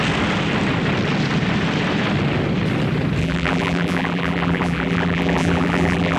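A loud, steady, low rumbling noise on an old film soundtrack, starting abruptly a moment in and running on without a break.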